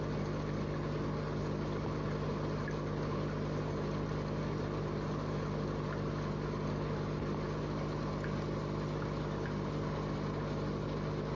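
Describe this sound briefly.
Steady electric hum of an aquarium pump, with a faint running-water sound and a few small clicks.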